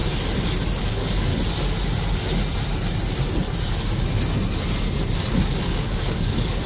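Steady noise inside a car cabin driving through heavy rain: a low road and engine rumble under a hiss of rain and wet tyres.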